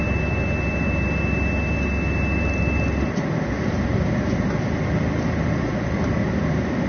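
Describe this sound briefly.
Steady cabin noise of a car running as it pulls away from the kerb, heard from inside.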